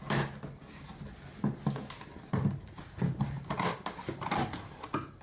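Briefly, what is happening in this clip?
Scissors cutting packing tape on a cardboard box, with tape ripping and cardboard flaps crinkling: a string of short, irregular snips, rips and crackles.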